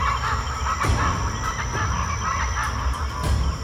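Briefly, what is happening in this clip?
Birds calling over a steady, high insect drone and a low rumble.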